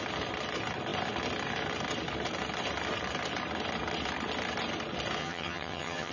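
A coil winding machine spinning an angle grinder armature fast. Its gears whir and rattle, and loose strands of the old copper winding whip around the armature. The loud, steady noise starts abruptly and holds level.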